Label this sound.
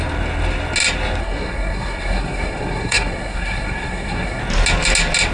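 bicycle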